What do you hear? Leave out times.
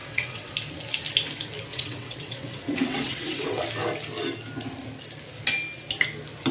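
Hot oil sizzling and crackling in a steel kadhai as fried paneer cubes are lifted out with a slotted steel spoon, with scattered clicks and scrapes of the utensils against the pan.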